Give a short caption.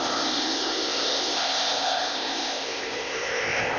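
Naturally aspirated two-wheel-drive pulling truck's engine running hard through open exhaust stacks while it hauls a weight-transfer sled.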